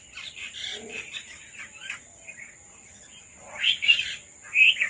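Red-vented bulbuls calling in short, chirpy notes throughout, with a louder run of phrases from about three and a half seconds in.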